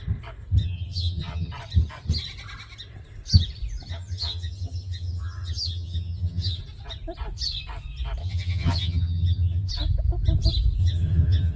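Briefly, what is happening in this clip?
Chickens clucking.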